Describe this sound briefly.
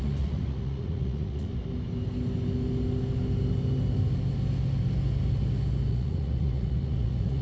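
Inside an ADL Enviro200 MMC single-deck bus on the move: the engine and drivetrain run with a steady low rumble and road noise, and humming tones fade in and out several times.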